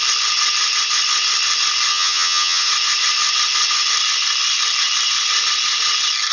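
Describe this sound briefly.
FYD-32 milling machine's cutter cutting a C45 steel bar: a loud, steady high whine of many tones.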